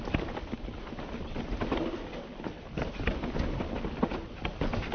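Mountain bike riding down a dirt trail: tyres rolling over rough ground with frequent sharp knocks and rattles over bumps, over a low wind rumble on the microphone.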